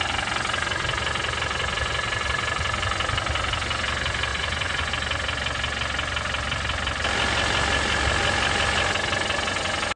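Land Rover Defender 110's 200Tdi four-cylinder turbodiesel idling steadily with diesel knock, a little louder about seven seconds in, then cutting off suddenly near the end.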